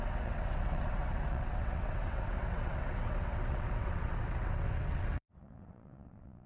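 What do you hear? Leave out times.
Skid-steer loader's diesel engine running steadily and loud, close by, with no change in revs.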